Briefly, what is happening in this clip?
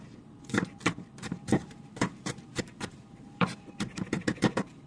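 A kitchen knife chopping bird's eye chillies on a bamboo cutting board.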